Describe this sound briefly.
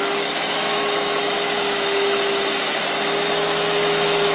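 Excavator diesel engines running under work, with a steady hum over the engine noise.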